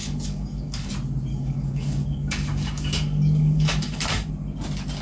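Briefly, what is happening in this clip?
Kitchen cleaning: scattered knocks and clinks of dishes and objects being handled.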